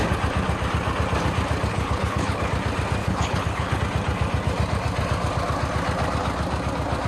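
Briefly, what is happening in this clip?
Single-cylinder diesel engine of a công nông (Vietnamese three-wheeled farm truck) running under load with a rapid, even chugging.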